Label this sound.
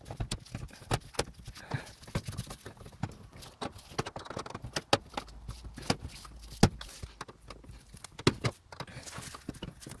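furnace panel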